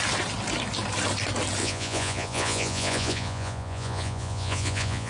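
Wet concrete mix being stirred and scraped around a plastic tub with a hand tool: irregular scrapes, clicks and wet squelches, over a steady low hum.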